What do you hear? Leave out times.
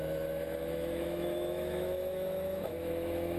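Race-prepared Ford Escort's engine heard from inside the stripped cabin, driven around a track with its pitch rising and falling as the driver accelerates and eases off.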